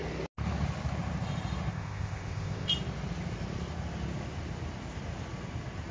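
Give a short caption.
Rice combine harvester's diesel engine and threshing machinery running steadily in a paddy field.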